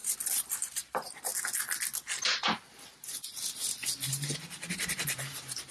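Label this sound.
cloth rubbing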